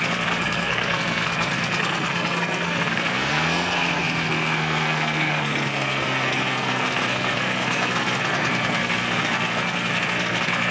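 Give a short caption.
Microlight trike's engine and propeller running on the ground at a steady low speed.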